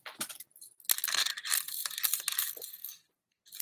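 Beads of a long beaded necklace clicking and rattling against each other as it is handled: a few clicks, then a dense rattle from about a second in that stops shortly before the end.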